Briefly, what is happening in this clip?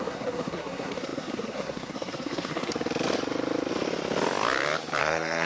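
Off-road motorcycle engine revving up and down as it is ridden hard over a rough dirt track, heard close up from the bike itself, with frequent knocks and rattles from the ground.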